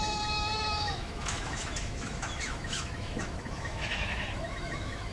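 A goat bleats once near the start, a single steady-pitched call of about a second. It is followed by scattered short clicks and rustles.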